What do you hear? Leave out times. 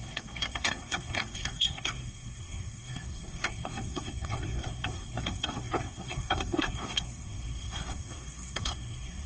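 Small clicks and taps of thumb nuts being unscrewed and the Rolls-Royce 20/25's fuse box cover being worked loose and lifted off.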